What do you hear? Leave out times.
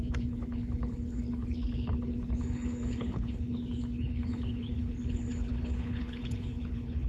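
Small birds chirping and calling on and off over a steady low hum and rumble.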